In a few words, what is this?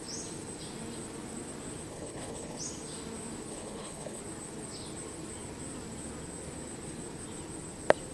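bee swarm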